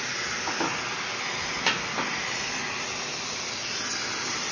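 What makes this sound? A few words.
vacuum cleaner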